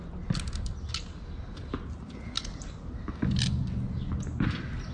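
Footsteps on a hard tennis court with scattered light ticks, and one sharp knock about four and a half seconds in.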